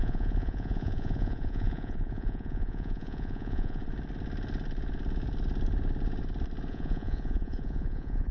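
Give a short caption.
Two-wheel walking tractor's single-cylinder diesel engine running steadily under load while it pulls its cart through mud, with a fast, even beat of firing strokes.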